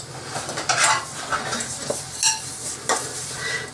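A few scattered sharp clinks and knocks of kitchenware being handled: a mixing bowl of brownie batter and a rubber spatula picked up. The loudest clink comes a little past halfway.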